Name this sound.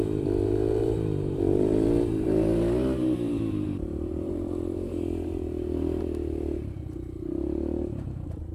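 dirt bike engine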